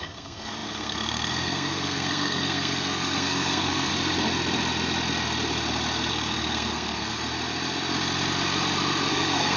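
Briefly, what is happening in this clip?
Diesel farm tractor engine running under load while pulling a loaded trailer through mud.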